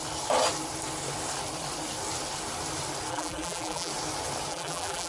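Grated beetroot bubbling and sizzling steadily in a pan of melted sugar syrup, with one brief louder noise about half a second in.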